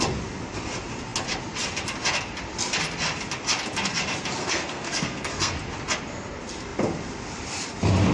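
Scattered light clicks and knocks of electrical cable plugs and connectors being handled on a common rail test bench, with one louder thump about seven and a half seconds in.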